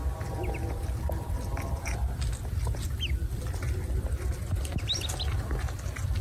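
Ducklings peeping now and then: a few short, high chirps, with several together about four and a half seconds in, over a steady low rumble and faint rustling.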